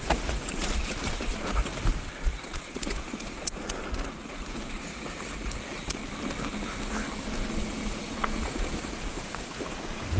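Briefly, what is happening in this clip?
Electric mountain bike rolling fast down a dirt trail: steady tyre and rushing motion noise with scattered clicks and rattles from the bike over rocks and roots.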